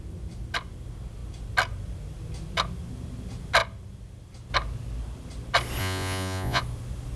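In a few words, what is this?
clock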